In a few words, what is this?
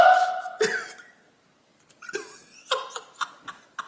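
human laughter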